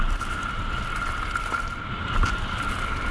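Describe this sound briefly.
Mountain bike running fast down a dirt trail: a continuous rough rumble and rattle of tyres and bike over the ground.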